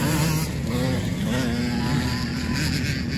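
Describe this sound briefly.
A pack of off-road dirt bikes accelerating hard from a mass start and riding past, several engines revving together, their pitch rising and falling as the riders go by.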